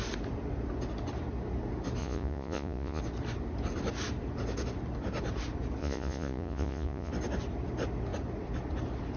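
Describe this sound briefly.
Ranga Salmon fountain pen's medium nib writing on lined notebook paper: faint scratching of the nib across the paper, stroke after stroke.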